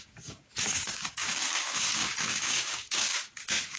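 Shopping bag and product packaging crinkling and rustling as items are rummaged out of the bag, in uneven bursts starting about a second in.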